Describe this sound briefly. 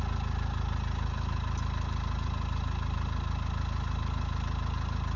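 Steady low hum of an idling engine, even and unchanging, with a faint high tone above it.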